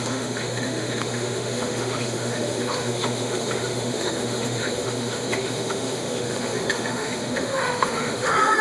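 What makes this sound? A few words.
water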